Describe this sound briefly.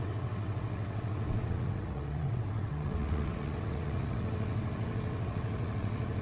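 Mobile scrap car-shell baler running: its engine and hydraulic system give a steady drone, with a high whine that dips in pitch and comes back up several times.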